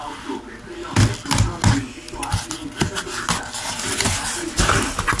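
Utility knife slicing through a paper-wrapped cardboard parcel and its tape: three sharp snaps between about one and two seconds in, then rustling and tearing of paper as the flap is pulled open.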